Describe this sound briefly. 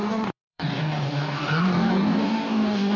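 Rally car engines revving hard through a tight bend, pitch climbing and falling repeatedly as the drivers brake, shift and accelerate away.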